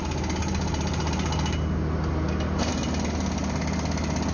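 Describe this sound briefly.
Loud industrial machinery noise in a pulp mill.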